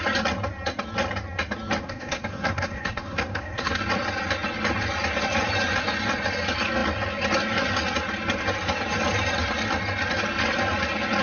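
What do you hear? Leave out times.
Battery-powered puppy race toy running.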